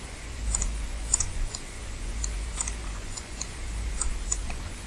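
A computer mouse clicking now and then, faint and at irregular intervals, over a low steady hum.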